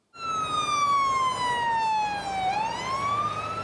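Fire truck siren wailing, starting abruptly a moment in: its pitch falls slowly for about two and a half seconds, then climbs again.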